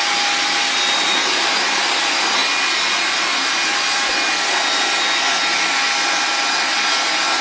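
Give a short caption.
Handheld electric air blower running steadily as it blows dust out of an open fire alarm control panel.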